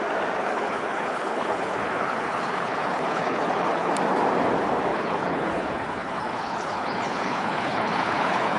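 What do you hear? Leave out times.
Traffic crossing the steel truss highway bridge overhead, heard from underneath.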